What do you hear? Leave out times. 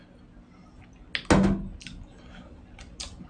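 Glass soju bottle and shot glass clinking and knocking on a round metal tray table.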